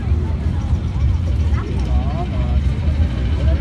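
Voices of a crowd walking along a path, with a steady low rumble underneath.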